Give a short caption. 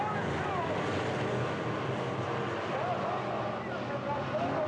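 A field of IMCA sport modified dirt-track race cars with V8 engines running hard, a loud, steady engine drone.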